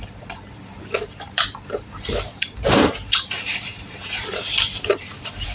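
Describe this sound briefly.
Chewing and small mouth clicks of a person eating fried chicken with her fingers.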